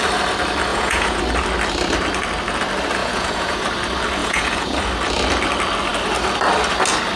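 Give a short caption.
A 3D-printed PLA model of a Chevy LS3 V8, turned by a small electric motor, running: a steady whir and clatter of plastic gears, crank and pistons with a low hum and a few sharp clicks.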